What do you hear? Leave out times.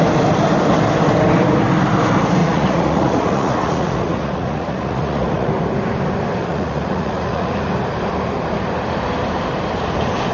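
Air France Airbus A380's four jet engines running at climb power as it climbs away after takeoff: a steady jet roar with faint tones in it, slowly fading.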